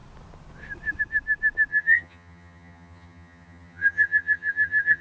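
A songbird singing two phrases of quick, evenly repeated whistled notes, each phrase ending on a higher, rising note.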